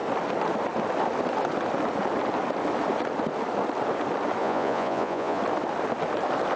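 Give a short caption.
Muddy floodwater rushing in a fast torrent.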